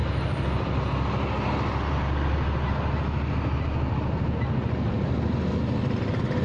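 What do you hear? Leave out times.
Motorcycle engine running while riding in traffic.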